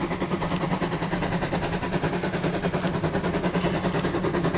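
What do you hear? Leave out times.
Narrow-gauge 2-10-2 tank steam locomotive hauling a passenger train past at close range: a loud, steady low rumble as the engine passes.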